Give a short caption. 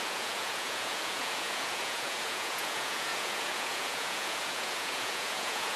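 River water rushing steadily, a constant even hiss.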